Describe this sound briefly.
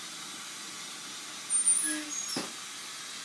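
Lampworking torch flame hissing steadily.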